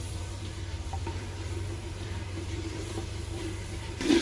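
Onion-and-spice masala frying in oil in a clay handi, sizzling steadily while tomatoes are added and stirred in with a wooden spoon. The sizzling gets clearly louder about four seconds in.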